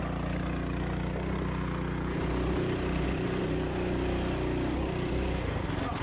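Mega Moto 212 mini bike's stock Tillotson 212 single-cylinder four-stroke engine running at full throttle as the bike climbs a loose, rocky hill, a steady engine note with deep rumble.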